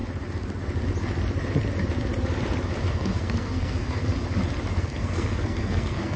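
A steady low rumble with no distinct events, much quieter than the talk around it.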